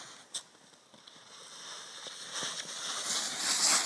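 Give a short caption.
Plastic snowboard sliding and scraping over snow.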